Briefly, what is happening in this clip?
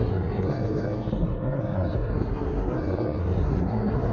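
Footsteps squelching through wet mud in trainers and white ankle socks, with small birds chirping in the background.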